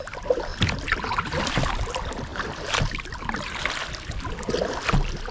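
Kayak paddle strokes in water: the double-bladed paddle dipping and pulling, with irregular splashes and drips off the blades.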